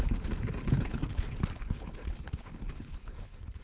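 Privateer 161 enduro mountain bike rolling fast over a rocky trail: a quick, uneven run of clicks, knocks and creaks as the bike and rider's gear jolt over rock, over a low rumble of tyres and wind, easing off near the end.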